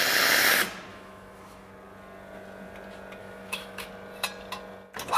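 Espresso machine steam wand: a short blast of steam hissing as the wand is purged, then the machine's steady hum with a few light clicks. Near the end the wand opens into the milk with a rising whine that settles into the hiss of milk steaming.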